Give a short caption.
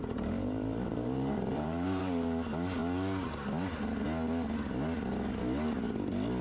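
Dirt bike engine running under load, its pitch climbing and falling over and over as the throttle is opened and closed.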